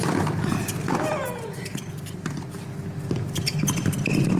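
Tennis ball struck by a racket on a serve about a quarter-second in, then the return and rally: a few sharp racket hits and ball bounces on the hard court, coming quickly near the end.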